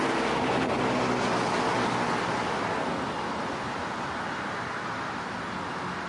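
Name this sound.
car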